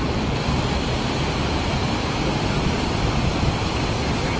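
Heavy tropical rain pouring onto a paved street, a dense, steady hiss, mixed with the tyres of vehicles driving through water on the road.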